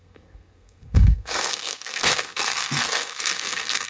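A thump about a second in, then continuous crinkling and rustling of a mail package's packaging as it is handled and opened by hand.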